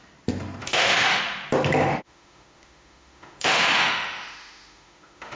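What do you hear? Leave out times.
Hand-operated steel staple gun driving staples through linen into a wooden stretcher frame.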